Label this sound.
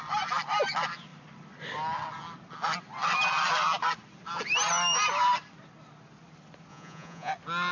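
goose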